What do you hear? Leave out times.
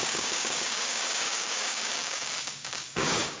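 A 115-shot, 500-gram consumer firework cake firing in long, dense volleys, broken by several short pauses.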